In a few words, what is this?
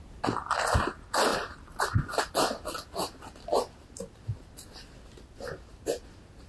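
footsteps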